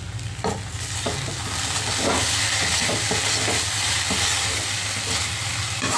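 Potato and drumstick curry sizzling in a metal kadhai as a spatula stirs and scrapes through it. The sizzle picks up after about a second. There are a few sharp clacks of the spatula on the pan, two of them close together near the end.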